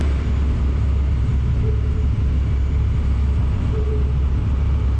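Passenger ferry's engine running with a steady, loud low rumble, heard on board.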